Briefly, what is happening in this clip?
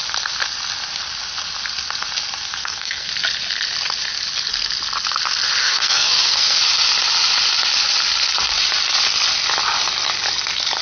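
Cutthroat trout fillets sizzling in a frying pan on a camp stove, a steady hiss full of small crackles and pops that swells louder a couple of times.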